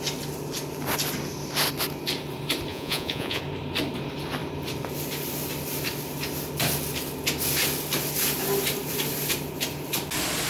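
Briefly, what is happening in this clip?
Irregular small clicks and knocks of hands crushing pomegranate seeds in a plastic basin, over a steady low hum.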